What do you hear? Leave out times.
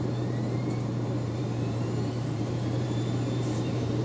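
Mac mini's slot-loading DVD drive spinning up the boot disc: a faint rising whine over a steady low hum.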